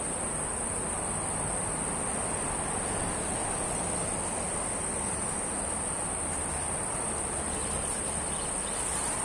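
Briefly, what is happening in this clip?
A steady high-pitched insect drone over a constant low rushing background of outdoor noise.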